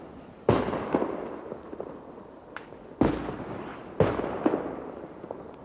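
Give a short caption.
Fireworks going off: five loud bangs at uneven intervals, each trailing off in a long rumble, with smaller cracks between them.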